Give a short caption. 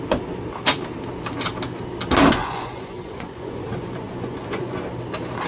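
A desktop PC case being handled and closed up: scattered clicks and knocks from its screws and side panel.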